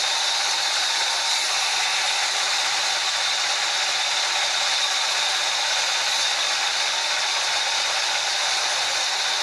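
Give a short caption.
Sawmill band saw running and cutting through wooden planks: a loud, steady high-pitched whine that holds an even level throughout.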